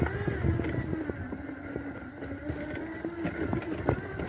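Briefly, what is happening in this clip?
Magic Mobility Extreme X8 power wheelchair driving over a rough grass track: its electric drive motors hum steadily with a slightly wavering pitch.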